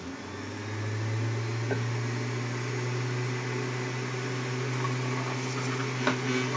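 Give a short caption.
Electric centrifugal juicer motor running with a steady hum.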